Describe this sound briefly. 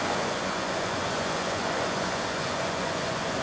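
Water from a holding tank gushing at full force out of a large outlet gate into a water-ride channel, churning in a steady, loud rush as the ride refills.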